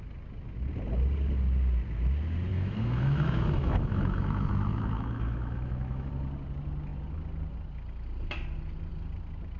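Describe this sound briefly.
Nissan Patrol's diesel engine driving over rough off-road ground. It revs up and eases off several times, the pitch rising and falling with the throttle.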